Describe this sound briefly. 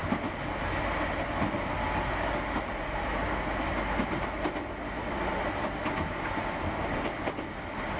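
Keihan 600 series electric train running along the line: a steady rumble of wheels on rail with scattered clicks from the track joints.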